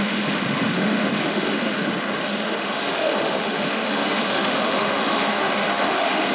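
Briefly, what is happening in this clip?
Soft-top jeep's engine running hard as it speeds over dirt, a loud steady noise of engine and tyres.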